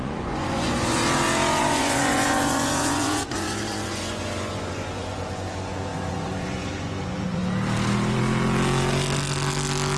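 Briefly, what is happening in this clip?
Race car engines running on the circuit, their notes swelling, rising and falling away as cars go by several times.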